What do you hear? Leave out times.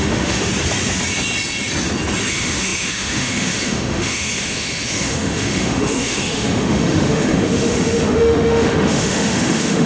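Freight cars rolling past on a curve: a steady rumble of steel wheels on rail, with clicking over the rail joints and high-pitched wheel squeal from the curve.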